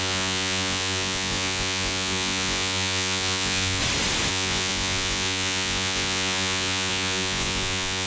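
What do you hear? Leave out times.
Severe windstorm.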